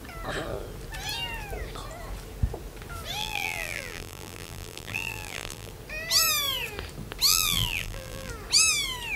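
Neonatal kitten mewing repeatedly: about ten short, high cries, each rising and then falling in pitch, coming louder and closer together from about the middle on.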